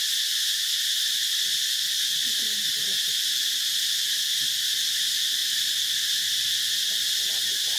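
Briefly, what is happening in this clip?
Steady, high-pitched chorus of insects, unchanging throughout.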